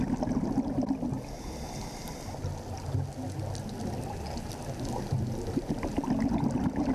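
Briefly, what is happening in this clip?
Underwater ambience.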